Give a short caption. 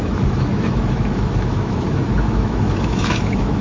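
Steady low drone inside a car's cabin.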